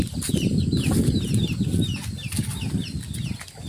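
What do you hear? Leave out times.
Chickens peeping.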